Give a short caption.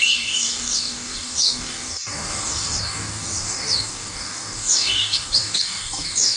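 A flock of Hume's white-eyes calling.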